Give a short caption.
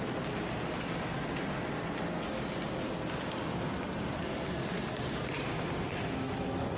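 Indoor shopping mall ambience: a steady background of distant voices and footsteps.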